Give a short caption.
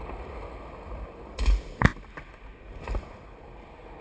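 Skateboard wheels rolling over a concrete skatepark floor, a steady rolling noise, with several sharp clacks as the board hits seams and ramp edges.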